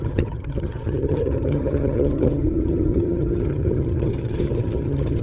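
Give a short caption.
Langfeite L8S dual-motor electric scooter riding over rough ground.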